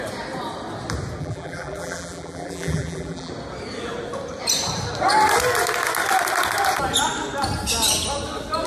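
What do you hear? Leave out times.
Basketball bouncing on a hardwood gym floor amid spectators' voices, echoing in a large gym.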